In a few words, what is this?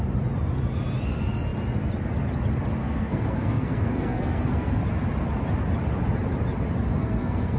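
drone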